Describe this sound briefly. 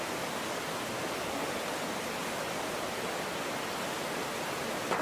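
Fast-flowing river rushing over rocks and rapids.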